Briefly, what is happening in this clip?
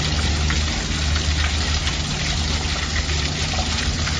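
Small artificial waterfall trickling and splashing down a rock face into a pool: a steady watery hiss over a low hum.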